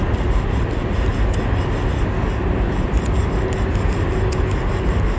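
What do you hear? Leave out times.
Wind buffeting the microphone: a steady low rumble that does not let up, with faint scattered high ticks over it.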